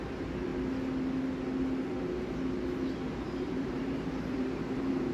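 Stationary EMU500-series commuter electric multiple unit standing at the platform, its onboard equipment giving a steady hum made of two low tones over a background rush.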